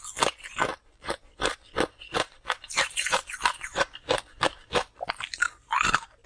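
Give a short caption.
Close-miked crunching of coloured ice cubes being bitten and chewed: a fast, continuous run of sharp cracks and grinding crunches.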